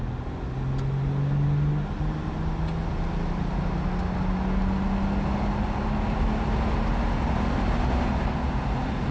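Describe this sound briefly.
Turbocharged BMW M50 inline-six in an E30, heard from inside the cabin, pulling at full throttle in one gear from very low revs.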